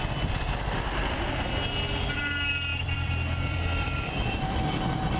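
Road traffic heard from a moving vehicle: a steady rush of engine and road noise, with trucks and auto-rickshaws passing close by.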